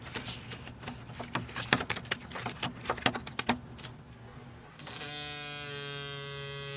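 Card-shaped robots being laid down and tapped on a table with a quick run of light clicks. From about four and a half seconds in, their vibration actuators buzz steadily together as they slide over the tabletop.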